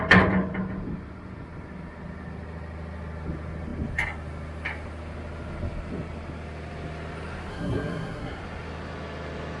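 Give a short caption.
A farm loader's engine running steadily.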